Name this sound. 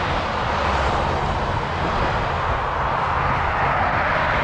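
road traffic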